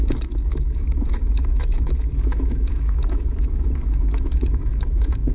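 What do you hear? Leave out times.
Wind buffeting the microphone of a camera riding along a gravel dirt road, with a steady low rumble and tyres crackling and rattling over loose stones.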